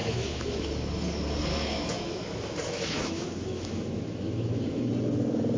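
Steady background noise with a low rumble, and a voice starting up near the end.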